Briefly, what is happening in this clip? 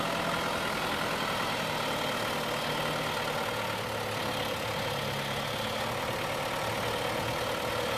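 John Deere 2650 tractor's diesel engine running steadily as the tractor works its front-loader forks up to a log pile.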